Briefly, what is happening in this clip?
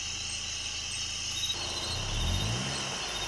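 A vehicle engine idling.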